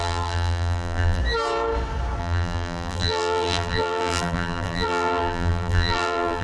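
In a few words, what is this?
train horn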